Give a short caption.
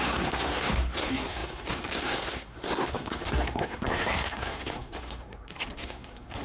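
Paper bakery bags rustling and crinkling as loaves of sourdough bread are handled and unwrapped, with small clicks and knocks.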